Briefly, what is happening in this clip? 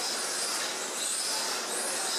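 Several Kyosho Mini-Z electric RC cars racing: a high-pitched motor and drivetrain whine that rises and falls in pitch as the cars speed up and slow down through the corners, over a steady hiss of tyres on the track.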